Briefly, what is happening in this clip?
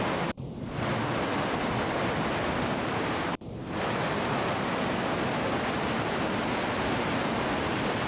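River rapids running high, white water churning over rocks in a steady loud rush.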